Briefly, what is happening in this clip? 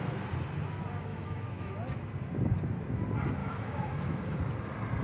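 Street traffic: motorcycles and other small vehicles passing one after another, each swelling and fading, over a steady low engine hum.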